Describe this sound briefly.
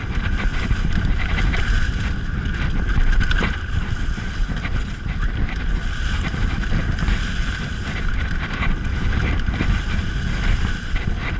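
Mountain bike descending a dirt singletrack at speed: wind noise on the camera microphone and tyres rolling over dirt and leaves, with frequent knocks and rattles as the bike hits bumps, over a steady high buzz.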